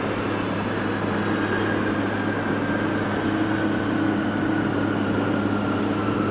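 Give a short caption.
Boeing 747-400's four jet engines spooling down as the airliner slows on the runway after landing: a broad steady roar with a whine that falls slowly in pitch.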